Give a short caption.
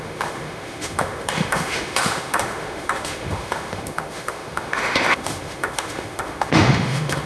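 Table tennis ball clicking off rubber-faced bats and bouncing on the table during a rally, a steady run of sharp ticks.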